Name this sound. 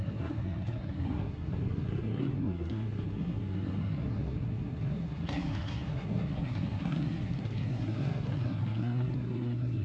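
motorcycle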